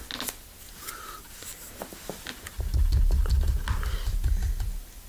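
Scattered light clicks and taps of paintbrushes and paint tubes being handled and worked on a cluttered tabletop. About three seconds in, a couple of seconds of low bumping from the table itself.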